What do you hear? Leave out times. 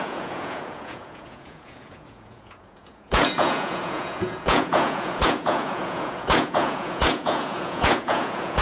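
Handgun shots fired during a practical shooting course of fire.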